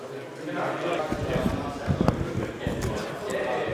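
Indistinct voices in the background, with a run of irregular low thuds from about a second in until near the end and one sharper knock in the middle.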